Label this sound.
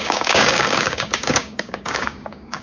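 chip bag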